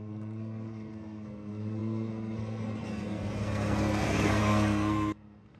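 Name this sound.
vehicle engine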